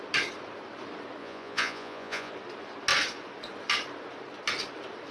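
A metal spoon clinking against a ceramic plate while scooping up rice and vegetables: a series of about eight short, sharp clinks, roughly one a second, the loudest about three seconds in.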